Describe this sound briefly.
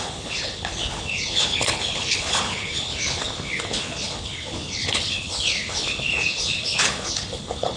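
Birds chirping, a series of short falling chirps, with a few sharp clicks and soft knocks as pumpkin chunks are dropped into a pot of broth.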